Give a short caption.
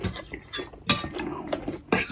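Metal forks clinking and scraping irregularly against ceramic plates while noodles are twirled, with chewing and noodle slurping in between.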